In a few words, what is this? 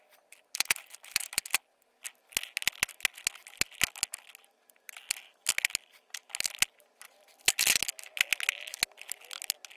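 lipstick tubes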